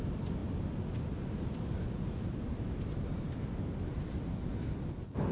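Wind buffeting the microphone: a steady low rumble of noise. About five seconds in it cuts off abruptly and a louder rush of wind and breaking surf takes over.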